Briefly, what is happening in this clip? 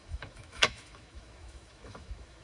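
A chef's knife slicing a red bell pepper on a wooden cutting board.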